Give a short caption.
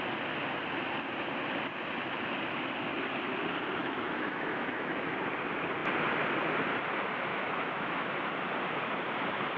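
A small waterfall on a woodland stream: water splashing and rushing over mossy rock in a steady, even wash of noise.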